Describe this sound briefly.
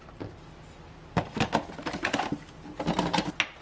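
A small ceramic soap dish clattering as it is handled on a kitchen counter: a quick run of knocks and clinks.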